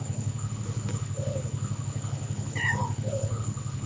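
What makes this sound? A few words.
kitten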